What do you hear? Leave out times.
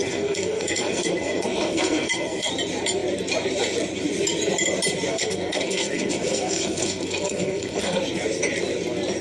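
Cutlery clinking against dishes in scattered sharp taps as someone eats, over a steady murmur of restaurant chatter.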